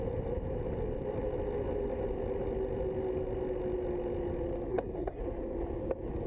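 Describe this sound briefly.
Steady road and wind rumble from riding along a paved lane, picked up by a bike-mounted GoPro, with a droning hum that drifts slightly in pitch.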